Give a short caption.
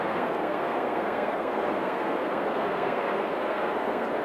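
Steady jet-engine roar from a line of several jets on the runway.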